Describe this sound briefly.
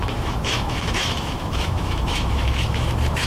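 Small scissors cutting through a glossy magazine page: a quick, irregular run of faint snips as the blades work along a straight line.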